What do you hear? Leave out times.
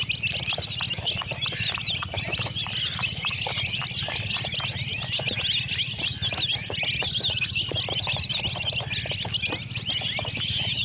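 A flock of baby chicks peeping nonstop, many high-pitched chirps overlapping into one continuous chorus, with scattered light taps beneath it.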